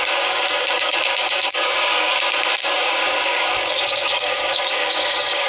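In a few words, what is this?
forging hammer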